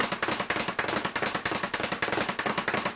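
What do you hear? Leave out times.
Leather speed bag being punched in a fast combination, its strikes and rebounds off the wooden platform making a rapid, continuous rattle.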